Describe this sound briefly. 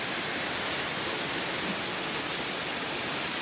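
Steady, loud machinery noise of a running toilet paper production line: the rewinding machine, the roll-cutting saw and the conveyor together.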